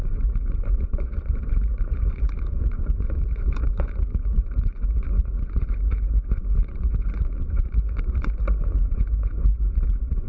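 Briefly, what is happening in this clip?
Steady, loud rumble and rattle of a camera-carrying rider or machine travelling over a rough dirt and gravel track, with no clear engine note.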